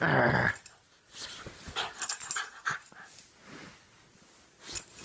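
Cocker spaniel puppy play-fighting, with one loud vocal sound in the first second, followed by panting and softer scuffling noises.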